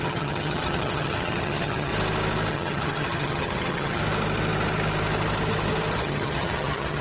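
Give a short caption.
Diesel engine of a CAT 257B2 compact track loader idling steadily.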